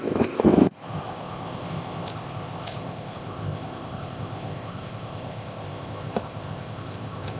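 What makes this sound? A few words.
pliers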